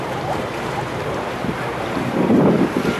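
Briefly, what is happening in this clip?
River boat under way: a steady low engine hum under water wash.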